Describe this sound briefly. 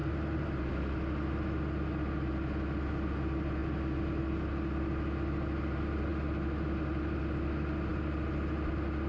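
Case CS150 tractor's diesel engine running steadily under load while pulling a power harrow and seed drill combination through the field.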